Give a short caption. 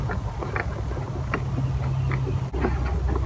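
Cardboard product box and its paper inserts being handled and pulled open.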